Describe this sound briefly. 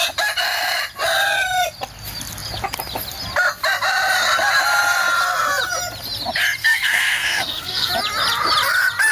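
Several gamecocks (fighting roosters) crowing and clucking, their long calls overlapping one after another throughout.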